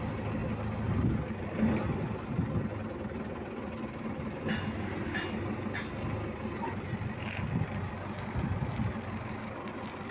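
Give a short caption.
Forklift engine running as it drives, with rattling and knocking from the mast and lift chains now and then, and short high beeps heard at times.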